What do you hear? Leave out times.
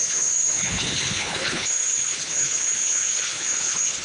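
Handheld angle grinder with a thin cut-off disc cutting through a square hollow steel tube: a hissing, grinding cut under a high motor whine that rises and falls in pitch several times as the disc is worked through the notches.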